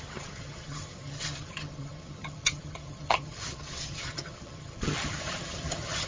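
Hands handling a heated blanket and its battery pack: a few small clicks and taps on the pack, with a louder rustle of the blanket fabric about four and a half seconds in, over a steady low background hum.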